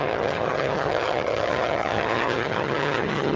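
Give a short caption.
An F-16 fighter jet making a pass on afterburner.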